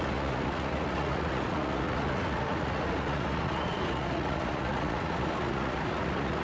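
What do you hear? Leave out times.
A large vehicle's engine idling, a steady low drone over traffic noise.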